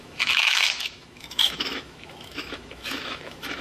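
A pork rind bitten with one loud crunch about half a second in, then chewed with softer, scattered crunches.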